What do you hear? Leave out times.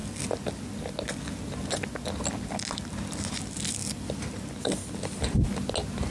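Close-miked chewing of a soft hot dog sandwich with sausage and sauce: a steady run of small wet mouth clicks.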